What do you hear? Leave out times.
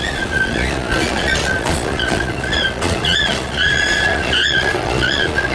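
Freight train wagons rolling past at close range: a steady rumble of steel wheels on rail with repeated clicks over the rail joints, and a high, wavering wheel squeal.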